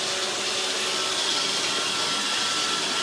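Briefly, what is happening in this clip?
Roomba robot vacuum running: a steady whir of its motor and brushes with a thin, constant whine on top, and a few light knocks.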